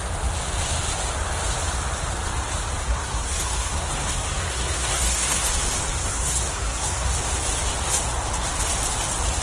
installation Forteresse (2) de l'artiste UPGRAYYDD RECIDIVEToulouse, France - Une installation faite de couverture de survie dans le vent
Son pris dans une exposition sauvage "Crève Hivernale".
Je suis devant une installation de UPGRAYYED RECIDIVE : un abris fait de bandelette de plastique. Avec le temps, cet abris appelé "Forteresse" s'est détérioré et le vent s'est mis à agiter ces lambeaux de plastique. On dirait presque que ces forteresses sont vivantes et me murmurent des poèmes dans une langue inconnue.
Pour apprécier au mieux la prise son, écouter au casque car la prise son est binaurale (son à 360degré).
16 January 2017, 19:40